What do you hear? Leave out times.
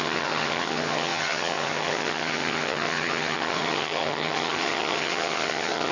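Many motocross bike engines racing together, each revving up and down as the riders accelerate and shift through the turns, the pitches overlapping and weaving continuously.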